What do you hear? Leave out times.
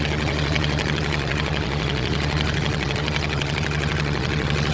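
Focke-Wulf Fw 190 A-8's radial engine idling steadily on the ground while it warms up, with the propeller turning.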